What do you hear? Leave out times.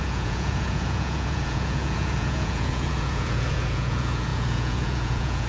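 Engine of a water pump running steadily at a constant speed, a deep unbroken drone, with a steady wash of water-jet noise over it as the hose blasts sand loose in a ship's hold.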